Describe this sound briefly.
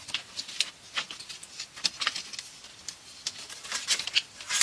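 Split bamboo slats clattering and knocking together as they are handled and gathered from a pile, in irregular clicks with a few longer scraping rustles as slats slide against each other.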